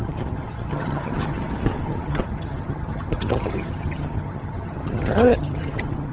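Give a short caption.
Steady low rush of flowing river water, with a few small clicks and knocks scattered through it, while a hooked smallmouth bass is fought in the current.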